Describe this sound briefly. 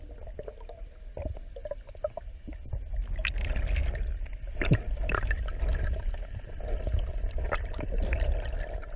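Muffled underwater sound from a free diver's camera.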